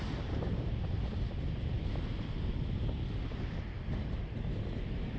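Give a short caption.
Steady low rumble of road and wind noise from a moving vehicle.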